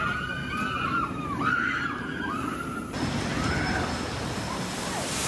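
High, wavering squeals from the Steel Hawg steel coaster train for about three and a half seconds. Then the Rocky Rapids log flume: a log boat splashing down the chute into the water, with a rushing, splashing hiss that swells near the end.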